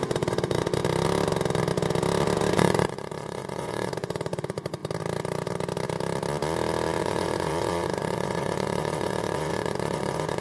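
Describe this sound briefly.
DLE 85cc single-cylinder two-stroke petrol model aircraft engine running with a spinning wooden propeller on its first run. It settles from a faster speed to a wavering idle with short throttle blips.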